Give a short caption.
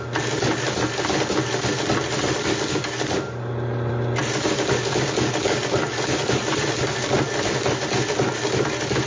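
Lorenz LO15 electromechanical teletype printing on a test run after cleaning and oiling: a rapid mechanical clatter of typing and carriage action in several runs, with short pauses between them in which the machine's motor keeps up a steady low hum.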